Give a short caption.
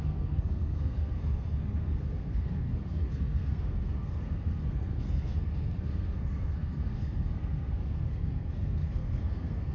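Steady low rumble of a ro-ro ferry under way, its engines and machinery heard from the open deck, with faint steady hums over it.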